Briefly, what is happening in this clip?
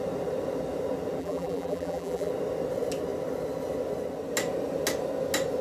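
Hand hammer striking red-hot steel on a small steel anvil, forging a spatula blade.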